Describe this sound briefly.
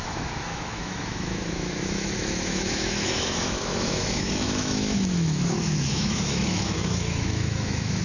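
Road traffic noise: motor vehicle engines and tyres running continuously.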